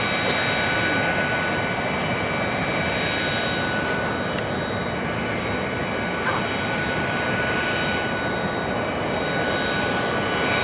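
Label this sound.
jet airliner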